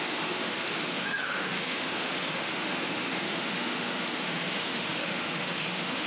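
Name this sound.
background noise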